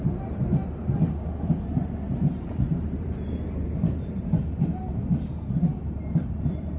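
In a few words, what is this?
train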